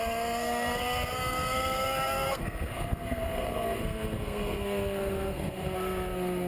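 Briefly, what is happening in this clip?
Ferrari 360 Modena's V8 exhaust, heard right at the tailpipes while driving.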